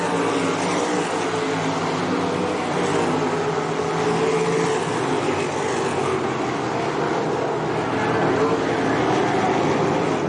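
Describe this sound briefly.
Several 305 sprint cars' small-block V8 engines running together on a dirt oval. It is a steady, loud mass of overlapping engine notes that waver up and down in pitch.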